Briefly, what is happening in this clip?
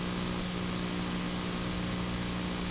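Steady low electrical hum with a high hiss over it, unchanging, with no other sound.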